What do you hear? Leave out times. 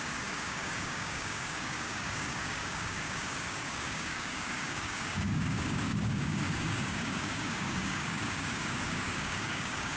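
Thunder rumbling over a steady hiss of rain.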